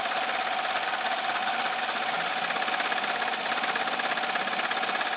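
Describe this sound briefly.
2005 Amaya 16-needle commercial embroidery machine stitching at speed: a fast, steady clatter of the needle bar with an even hum.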